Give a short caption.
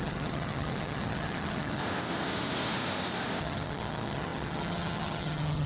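City street traffic on a wet road: a steady hiss of tyres and passing cars and trolleybuses.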